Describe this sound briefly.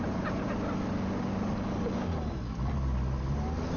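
Side-by-side off-road buggy's engine running under load as it drives over rough field ground, heard from inside the open cab.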